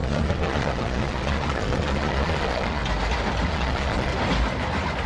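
Satellite vibration test rig running, shaking the satellite to simulate launch vibration: a loud, steady noise, strongest in the low end.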